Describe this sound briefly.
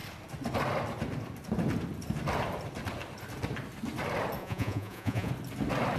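A horse cantering on sand arena footing: repeated hoofbeats.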